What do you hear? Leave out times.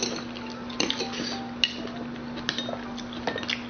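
Eating utensils clinking and scraping against dishes in scattered light taps while food is eaten, over a steady low hum.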